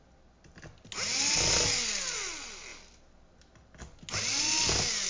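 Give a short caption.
Cordless drill/driver driving laptop screws.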